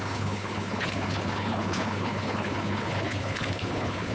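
Steady low hum and background noise at a street food stall, with a few sharp clicks and taps from food and dishes being handled: one about a second in, another about two seconds in, and a quick cluster a little past three seconds.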